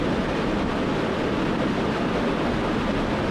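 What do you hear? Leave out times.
Mountain-valley stream rushing over rocks, running high after the previous day's rain.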